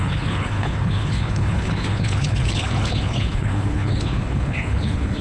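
Fresh coconut milk pouring and trickling through a wire-mesh strainer into a cooking pot, over a steady low rumble.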